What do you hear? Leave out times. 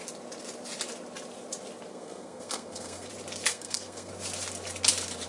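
Thin clear plastic bag crinkling and rustling as paper booklets are slid out of it, in scattered crackles.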